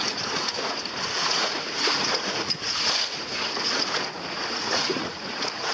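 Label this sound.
wind and water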